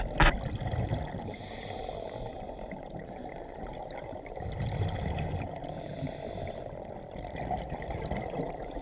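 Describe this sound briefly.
Scuba diver breathing through a regulator underwater.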